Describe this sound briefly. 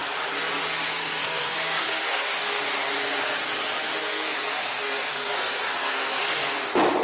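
Small quadcopter's four electric motors and propellers running steadily as it hovers, with a thin high tone over the buzz.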